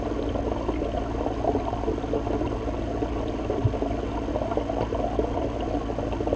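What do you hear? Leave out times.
Muffled underwater ambience picked up by a submerged camera: a steady dull hiss with scattered sharp ticks.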